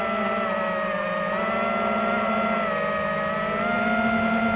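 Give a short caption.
FPV quadcopter's motors and propellers buzzing steadily in flight, the pitch drifting a little down and up as the throttle changes.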